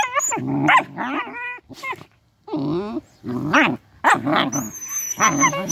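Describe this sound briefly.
Puppies play-fighting, giving a quick run of short growly yelps and whines that bend up and down in pitch.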